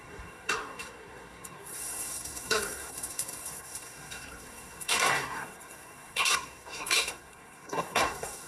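Cumin seeds and whole dried red chillies sizzling in hot oil for a tadka in a metal pot. The sizzle grows brighter about two seconds in, and a utensil knocks and scrapes against the pot about eight times.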